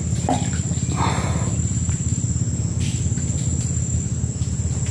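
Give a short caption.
Steady high-pitched insect drone from the swamp vegetation, with a few faint short bird chirps and a low rumble underneath.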